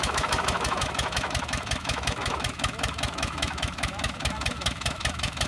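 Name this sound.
diesel engine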